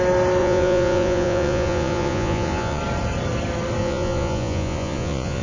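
Radio-controlled model flying boat's motor and propeller heard from below as a steady, faint hum-like whine that slowly fades as the plane flies off.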